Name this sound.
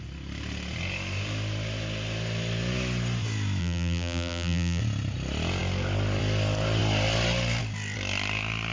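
ATV engine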